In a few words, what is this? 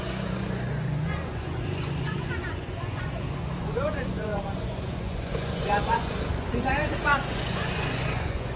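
bus engine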